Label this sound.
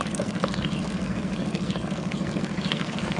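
running water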